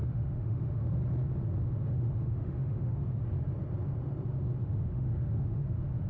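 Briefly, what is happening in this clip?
Steady low rumble from an outdoor webcam microphone.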